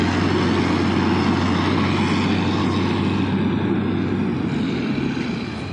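Motor grader's diesel engine running steadily as it pushes and spreads soil, growing slightly fainter toward the end.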